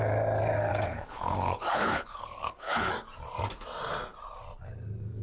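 Cheetah vocalizing: a low continuous rumble, broken by several short, harsher bursts in the middle.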